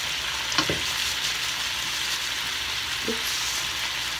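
Shell-on shrimp sizzling steadily in a frying pan with soy sauce. Two brief knocks break in, about a second in and again past three seconds.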